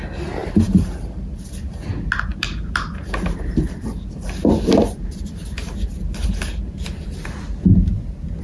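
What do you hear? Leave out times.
An AirPods Pro plastic charging case and its cable being handled and set down on a desk: a string of small clicks and taps, with a few sharper knocks spread through.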